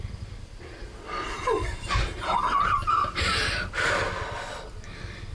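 Heavy breathing close by: several sharp breaths and gasps from about one to four seconds in, one with a brief falling squeak.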